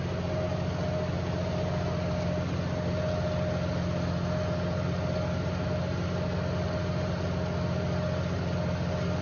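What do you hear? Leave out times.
John Deere 5045E tractor's three-cylinder diesel engine running steadily at working speed while pulling and driving a John Deere MX8 rotary cutter through tall growth. A steady whine runs over the low engine drone.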